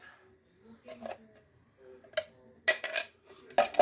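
A kitchen utensil scraping and clinking against a ceramic plate and cake pan as cake crumbs are pushed off. There are a few sharp clinks in the second half.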